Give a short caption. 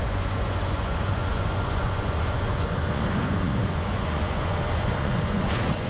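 Honda NSR 125's single-cylinder two-stroke engine pulling a ride along the road.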